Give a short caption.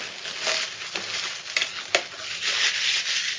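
Plastic packaging being pulled off and crumpled by hand.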